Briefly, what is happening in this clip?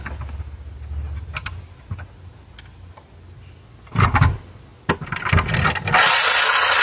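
Die-cast 1/24 Audi A7 model being pushed by hand along the floor: clicks and rubbing from its wheels and body.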